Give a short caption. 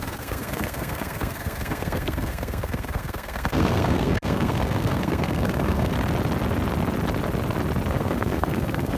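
Helicopter in flight, heard from inside its open-door cabin: a steady mix of rotor, engine and rushing air.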